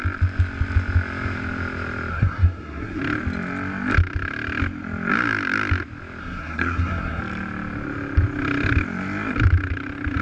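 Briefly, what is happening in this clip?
Race ATV's engine revving up and down as it accelerates and backs off between corners and jumps, with frequent low thumps and rattles from the quad hitting bumps on the dirt track.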